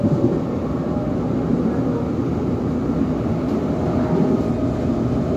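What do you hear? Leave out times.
Medellín Metro train running on an elevated track, heard from inside the passenger car: a steady rumble of wheels on rail with an electric motor whine.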